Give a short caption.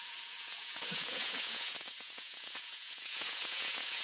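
Raw pork belly strips sizzling on a hot round iron griddle heated by a wood fire.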